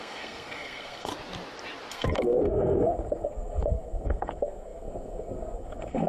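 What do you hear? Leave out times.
Water heard through a camera held underwater.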